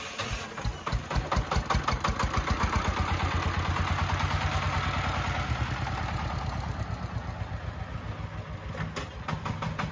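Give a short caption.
Single-cylinder diesel engine of a brick-laden three-wheeled công nông truck running under load as it drives off, with a steady, rapid beat of firing strokes.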